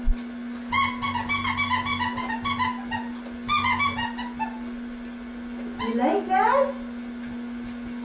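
Dog whining in two quick runs of short, high-pitched squeaks, followed by a rising whine near the end.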